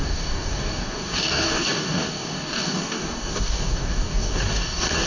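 Automated side-loader garbage truck idling while its arm handles a recycling cart, with a few short clattering noises, the longest about a second in.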